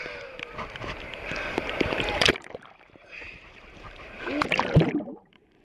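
Seawater splashing and sloshing over a camera held at the surface, cutting out in sudden drops as the camera dips under the water.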